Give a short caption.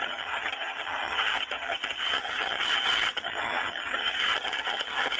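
Ultrasonic detector recording of a float and thermostatic steam trap discharging condensate continuously.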